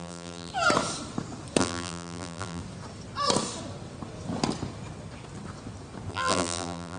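Tennis rally: a racket strikes the ball about every one and a half seconds, alternating between the two ends. Three of the strokes come with a short grunt from the player hitting.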